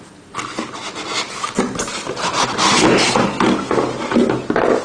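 Cardboard packaging handled by hand: the white MacBook Air retail box scraping and sliding against a brown shipping carton and its pulp inserts, with irregular rustling and short knocks. The louder scrapes come about three seconds in and near the end.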